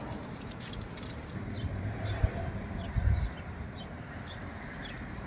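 Outdoor background noise with a steady low rumble. Two louder low bumps come near the middle, and faint short bird chirps repeat through the second half.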